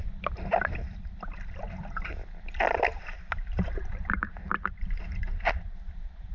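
Shallow seawater sloshing and splashing as someone wades with a crab scoop net, with several sharp splashes or knocks about two-thirds of the way through, over a steady low rumble.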